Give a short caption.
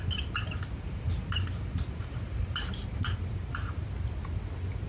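Felt-tip marker writing on a whiteboard.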